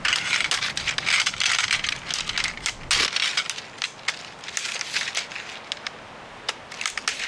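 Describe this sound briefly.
A Polaris D1 tent being pitched by hand: nylon fabric rustling and crinkling, broken by many sharp clicks and clatters.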